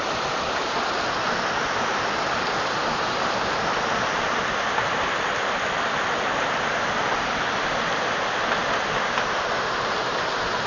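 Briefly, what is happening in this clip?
Heavy rain and hail pouring down in a steady, dense hiss.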